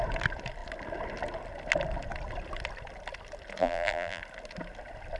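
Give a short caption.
Muffled underwater water noise through a submerged camera housing.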